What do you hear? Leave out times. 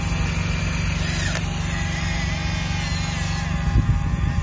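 Radio-controlled Huina excavator whirring steadily as its electric motors swing and lift the boom.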